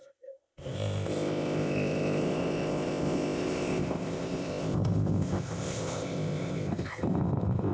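Motorcycle engine running at a steady speed while riding along a road, starting abruptly about half a second in.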